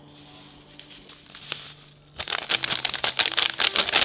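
Plastic seasoning sachet crinkling as powdered seasoning is shaken out of it over raw chicken pieces. A few soft rustles, then from about halfway in a dense run of rapid crackling.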